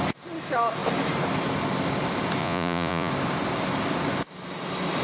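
Steady running noise of a truck-mounted crane's diesel engine during a lift, with a brief voice about half a second in. The sound cuts off abruptly twice, at about one second and again near the end.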